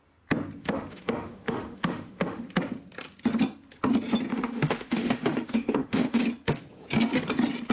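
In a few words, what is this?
frost scraping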